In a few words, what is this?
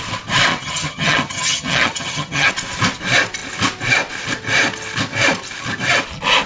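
hand saw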